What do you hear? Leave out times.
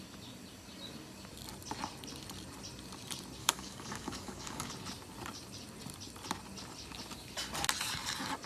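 Cracked glass of an OPPO phone's touchscreen being pried and peeled from its frame with metal tweezers: faint crackling and ticking of glass fragments.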